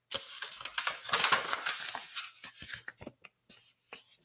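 Pages of a small paper storybook rustling and crackling as they are flipped close to the microphone: a dense rustle lasting about two and a half seconds, then a few light taps and rubs.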